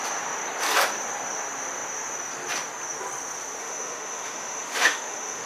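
A compound bow being drawn back to full draw, heard as a few soft brief rustles and clicks about a second in and near the end, over a steady high-pitched whine.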